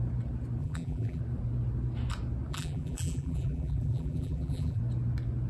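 Small plastic clicks and scrapes from a Volkswagen flip key's housing being worked by hand as its spring-loaded halves are pressed together, with a sharper click about two and a half seconds in, over a faint steady low hum.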